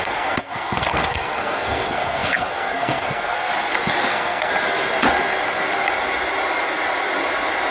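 A hair dryer running steadily in the background, with clothes rustling and a few sharp clicks and knocks as clothes are rummaged through in an open suitcase; the loudest clicks come under half a second in and about four and a half seconds in.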